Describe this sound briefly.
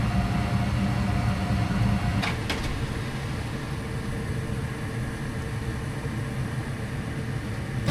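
Gas furnace running with a steady motor hum, broken by a few sharp clicks.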